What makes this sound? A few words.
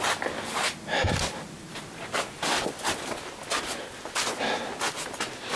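footsteps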